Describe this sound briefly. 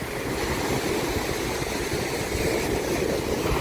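Ocean surf.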